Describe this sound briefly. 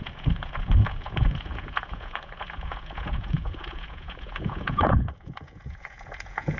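Muffled underwater sound through a diving camera: low water rumble.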